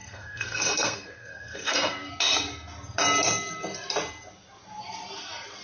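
Spatula scraping and knocking against a metal kadhai as puffed rice is scooped out and tipped onto a plate. There are several separate scrapes and clinks, and a sharp clink about two seconds in is the loudest.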